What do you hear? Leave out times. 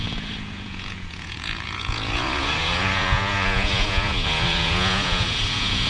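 Motocross bike's engine heard from a camera mounted on the bike while racing.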